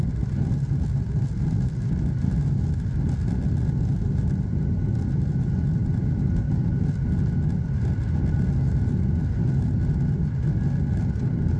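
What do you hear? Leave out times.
Boeing 737-900ER's CFM56-7B turbofan engines at takeoff thrust, heard inside the cabin over the wing through the takeoff and initial climb. A steady, deep engine noise with a faint steady whine above it.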